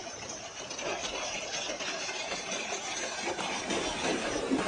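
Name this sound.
floodwater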